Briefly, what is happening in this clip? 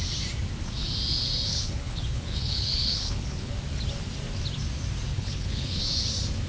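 Mourning doves cooing faintly: soft, low, drawn-out hoots under a steady low rumble.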